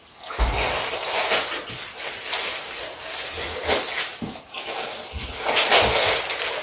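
Clear plastic bag crinkling and rustling as a bagged device is handled and pulled free of its foam packing, starting about half a second in. A few dull handling knocks sound under it.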